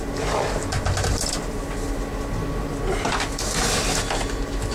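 Handling noises: short knocks and scrapes as a disassembled LCD monitor's metal chassis is moved about on a workbench, in two bursts about a second in and around three to four seconds in, over a steady hum.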